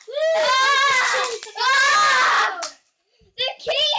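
A child shouting excitedly without clear words: two long, wavering cries, a brief silence near the end, then another cry starting.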